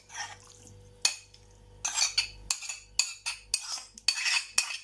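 A spoon scraping and clinking against a plate as canned stewed meat is scraped off into an enamel pot of pasta. A few separate clinks at first, then quick repeated scrapes and clinks from about one and a half seconds in.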